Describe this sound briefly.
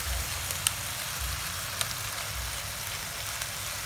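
Crab pieces sizzling in sauce in a hot wok while a wooden spatula stirs and scrapes them, with frequent short knocks of the spatula against the pan.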